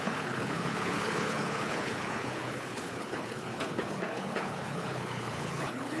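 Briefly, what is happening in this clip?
Street-stall ambience: a steady wash of traffic and street noise with scattered metal clinks and taps, as of utensils on a griddle.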